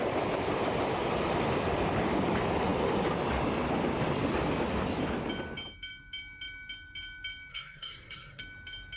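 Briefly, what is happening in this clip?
Freight wagons (container flats, grain hoppers and tank wagons) rolling past at speed: a steady rumble of steel wheels with sharp clicks over the rail joints.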